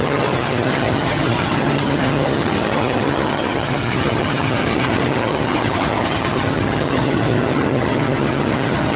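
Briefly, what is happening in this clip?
Double-stack intermodal well cars of a freight train rolling past at speed: a loud, steady rumble of steel wheels on rail, with many short, sharp clicks and clanks.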